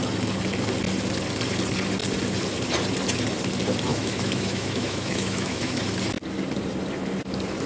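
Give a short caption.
Chicken pieces shallow-frying in hot oil in a pan: a steady sizzle with scattered small crackles, over a steady low hum.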